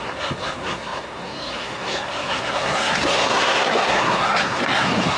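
Sea waves lapping and splashing against the rocks and concrete blocks of a breakwater, a steady wash full of small crackles and splashes that grows louder about two and a half seconds in.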